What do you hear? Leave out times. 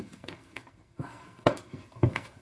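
Plastic lid being pried off a bucket of cocoa butter by gloved hands: a run of irregular plastic clicks, knocks and crinkles.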